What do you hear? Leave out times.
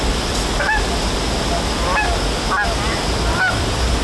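Flock of Canada geese honking.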